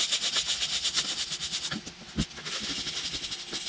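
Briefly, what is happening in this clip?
Coarse-bristled broom sweeping the wooden plank deck of a timber footbridge.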